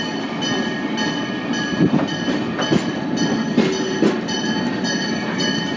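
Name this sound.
train horn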